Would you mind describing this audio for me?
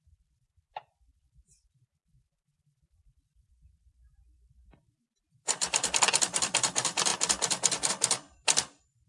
Typing and typewriter related sounds from a vintage 1960s Smith-Corona Corsair Deluxe typewriter. Typing at different speeds, return "bell", page crank, space bar, tab etc.